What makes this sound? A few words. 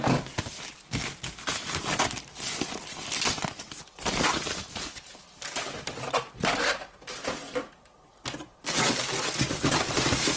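plastic packaging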